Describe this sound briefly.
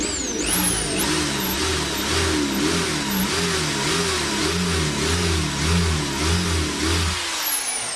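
Electric drill with a masonry bit boring slowly into a pebble clamped in a drill vice.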